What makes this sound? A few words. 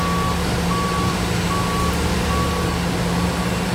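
reversing alarm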